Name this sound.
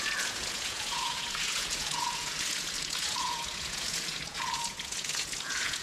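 garden hose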